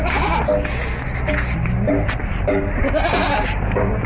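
Several short animal calls in quick succession, over a low steady hum.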